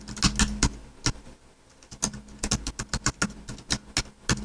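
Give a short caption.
Typing on a computer keyboard.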